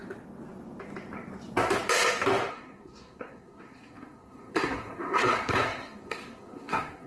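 Hard plastic clicking and rattling as the Deerma F600 humidifier's valve cap is pushed into the water tank's opening and twisted into place, in a few short bursts of knocks.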